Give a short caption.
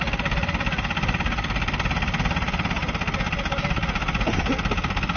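Diesel engine of an ACE pick-and-carry mobile crane running steadily.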